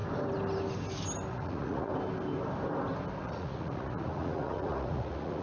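Jet airliner flying over: a steady engine rumble with a low hum.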